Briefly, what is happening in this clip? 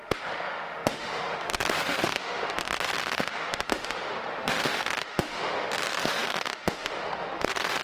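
Weco Fata Morgana consumer firework battery firing shot after shot in quick succession, each bursting into crackling stars, with a dense hiss of crackle.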